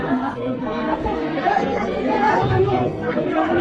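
Several people talking over one another: steady, overlapping chatter of a small group.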